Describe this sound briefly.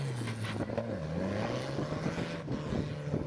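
Turbocharged tractor engine being revved hard.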